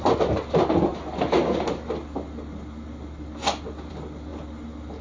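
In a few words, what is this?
washing machine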